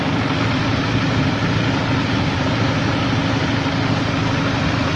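Steady background hum and hiss, with a constant low tone underneath, unchanging throughout.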